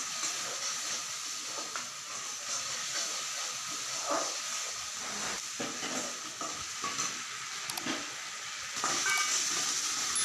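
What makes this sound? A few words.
frying oil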